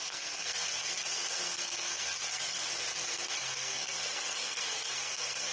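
A piece of veal tafelspitz frying in hot fat in a pan, giving a steady sizzle with crackling, under a faint low hum that switches on and off.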